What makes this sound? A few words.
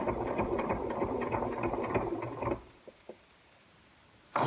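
sewing machine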